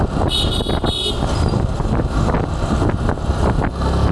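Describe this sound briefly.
Motorcycle riding along a city road: a steady engine and road rumble with continuous flutter.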